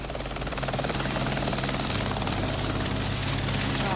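A light jet (turbine) helicopter running steadily nearby: an even turbine hum with a fast, regular rotor beat.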